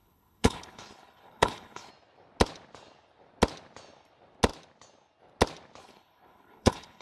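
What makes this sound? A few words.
rifle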